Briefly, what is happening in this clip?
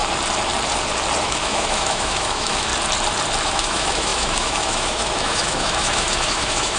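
Teriyaki sauce (soy, sake and vinegar marinade) sizzling steadily in a frying pan around a chicken thigh and shimeji mushrooms, a fine even crackle as the sauce reduces toward a thick glaze.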